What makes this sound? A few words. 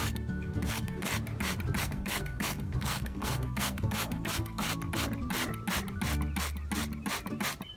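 spray bottle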